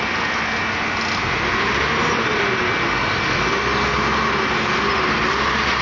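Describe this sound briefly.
Road traffic at an intersection: cars and trucks passing.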